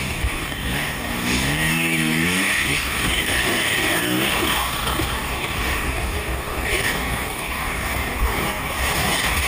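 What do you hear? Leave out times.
Distant dirt bike engine revving unevenly as it climbs a steep slope.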